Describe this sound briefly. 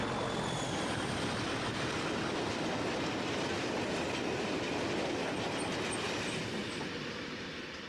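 A British Rail Class 37 diesel locomotive hauling a train of tank wagons passes close by. Its engine grows louder.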